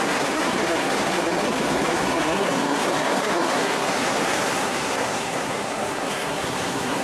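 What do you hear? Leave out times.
Steady rush of ocean surf, an even noise with no distinct barks or voices standing out.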